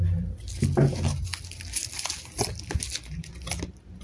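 Tarot cards being shuffled and handled: a run of quick papery flicks and rustles, the loudest about a second in.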